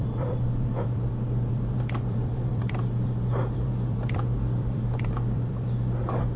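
Computer mouse clicking: four short, sharp single clicks spaced about a second apart, over a steady low hum.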